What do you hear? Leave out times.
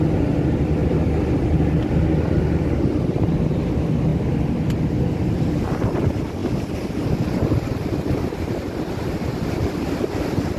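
Gale wind buffeting the microphone over the steady low drone of ship's diesel engines.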